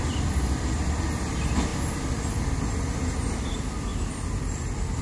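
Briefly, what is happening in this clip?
Diesel engine of a sugarcane-laden truck with a trailer, running under load as it slowly approaches: a steady low rumble.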